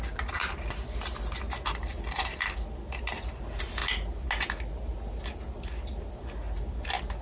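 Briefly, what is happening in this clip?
Small plastic toy pieces of a Hello Kitty bakery playset being handled: irregular clicks and light scratching.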